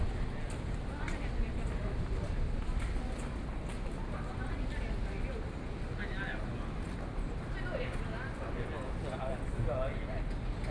台北市中山區, Taiwan - Small roadway
Traffic Sound, Noon break a lot of people walking in the road ready meal, Walking in the streets, Various shops sound
Taipei City, Taiwan, 2 May